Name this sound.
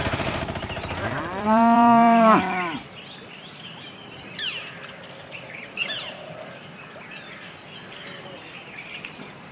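cow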